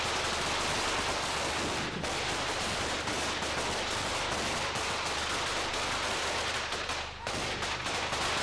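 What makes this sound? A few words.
firecrackers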